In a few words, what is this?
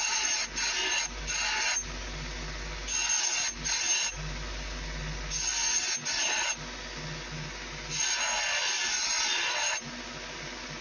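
belt sander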